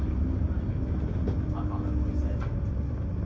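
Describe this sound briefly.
Inside a VDL DB300 double-decker bus on the move: a steady low diesel engine and road rumble, with a drivetrain whine that holds and shifts pitch a few times as the bus changes speed, and occasional rattles and clicks from the body.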